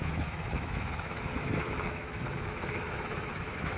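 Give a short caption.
Helicopter flying low nearby: steady rotor and engine noise.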